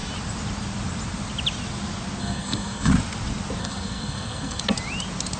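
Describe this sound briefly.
Small birds at a winter feeder: scattered short, high chirps and quick trilled calls, with occasional sharp knocks and taps.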